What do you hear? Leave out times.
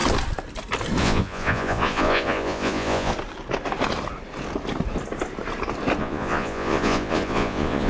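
Mountain bike rolling down a loose, rocky trail: tyres crunching and clattering over stones, with constant irregular knocks and rattles from the bike.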